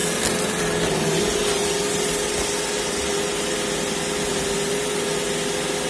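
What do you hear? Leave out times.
iRobot Roomba e5 robot vacuum running steadily, its motor giving a constant hum over an even rushing noise.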